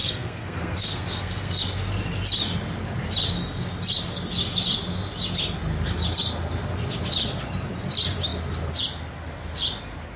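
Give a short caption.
House sparrows chirping.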